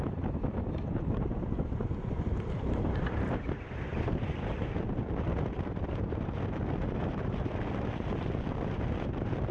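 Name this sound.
electric scooter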